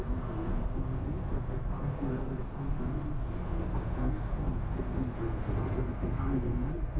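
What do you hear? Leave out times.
Car cabin noise at highway speed, a steady low tyre and road rumble, with a radio announcer talking continuously over it.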